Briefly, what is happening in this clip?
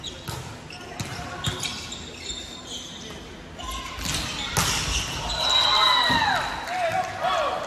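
Indoor volleyball rally: players' shouted calls, sharp slaps of the ball being hit and landing, and short high squeaks of shoes on the wooden floor, all echoing in a large gym.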